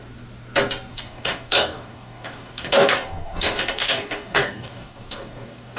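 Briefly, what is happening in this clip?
Painted sheet-steel tool cart frame parts knocking and clicking together as a crossbar is fitted and bolted onto the legs.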